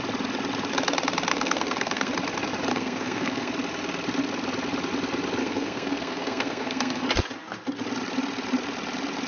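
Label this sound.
sewing machine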